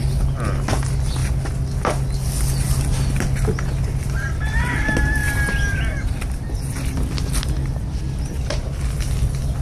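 A rooster crowing once, about five seconds in, over a steady low hum, with a few sharp clicks scattered through.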